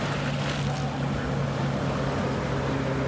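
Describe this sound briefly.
Surf on a sandy shore.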